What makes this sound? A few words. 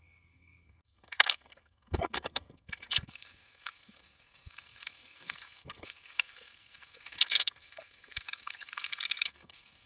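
spray can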